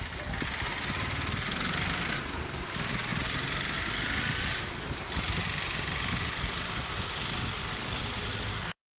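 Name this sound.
vehicle engine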